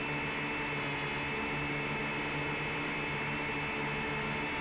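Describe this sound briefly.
Syma X5C quadcopter's small motors and propellers whining steadily while it hovers, heard loud and close through the drone's own onboard camera microphone.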